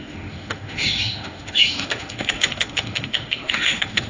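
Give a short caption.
Young yellow-vented bulbul calling: a few separate short calls.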